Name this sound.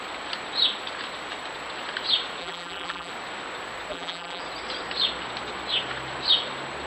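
bird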